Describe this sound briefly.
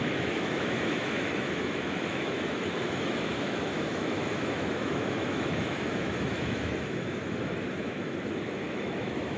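Ocean surf breaking and washing up the sand: a steady rushing wash that slowly swells and eases.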